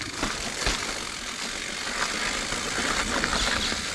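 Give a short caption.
2021 Giant Reign full-suspension mountain bike rolling over dirt and rock trail: a steady low rumble of tyres and wind with scattered clicks and rattles from the bike.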